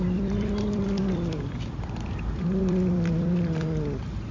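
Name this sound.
cat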